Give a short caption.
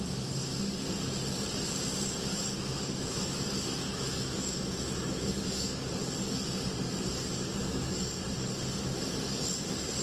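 Convair 580's two Allison turboprop engines running steadily, with the propellers turning.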